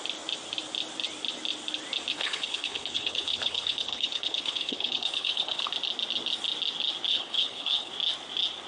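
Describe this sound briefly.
A frog calling from the water's edge: a long series of sharp clicking notes that speeds up and slows down.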